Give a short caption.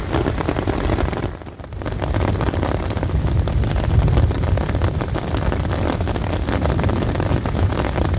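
Steady rain pouring down onto paved streets.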